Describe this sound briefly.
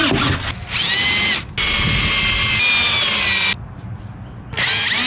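Cordless drill running in four separate bursts, its motor pitch sagging and recovering as it drives screws to mount LED lights on a boat.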